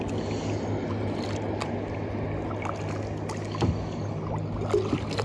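Kayak paddling: a double-bladed paddle dipping and pulling through calm lake water, with water dripping and splashing off the raised blade. A couple of small knocks in the second half, over a steady low hum.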